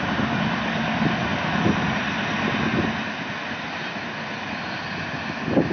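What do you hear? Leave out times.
Empty freight hopper cars rolling past, steel wheels clattering over the rails.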